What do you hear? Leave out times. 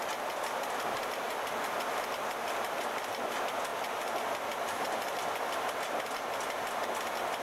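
FS E.656 electric locomotive running at speed, heard from its cab: a steady rush of wheels on rail with faint clicks from the rail joints.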